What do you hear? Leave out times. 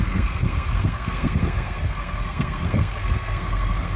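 Engines of off-road vehicles running as they tow a GAZ-66 truck out of a muddy pond by strap and cable, a continuous uneven low rumble with a steady whine above it.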